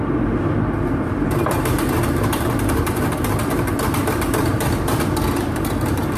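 A spoon stirring in a container, with rapid irregular clinks and scrapes starting about a second in, over a steady background hum.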